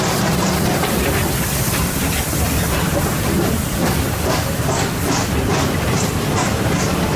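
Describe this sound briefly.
Steam locomotive pulling away.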